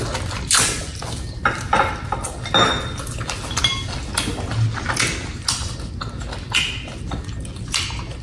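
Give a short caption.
Close-up chewing and biting of goat meat, two people eating: faint, irregular wet mouth clicks and smacks.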